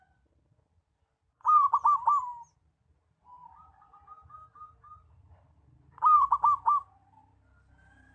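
Zebra dove (perkutut) singing: a short phrase of four quick, loud coos about two seconds in and another just after six seconds, with a softer run of short coos between them.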